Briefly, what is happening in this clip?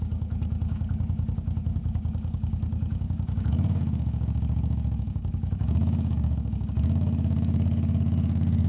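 ATV engine idling with an even low pulse.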